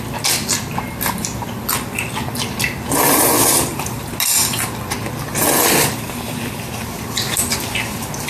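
Close-miked eating: slurping up bibim naengmyeon (spicy mixed cold noodles) and chewing, with three short, louder slurps between about three and six seconds in.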